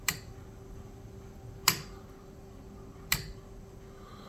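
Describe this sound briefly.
Verge-and-foliot escapement of a 1970s Bott wooden-geared replica clock ticking.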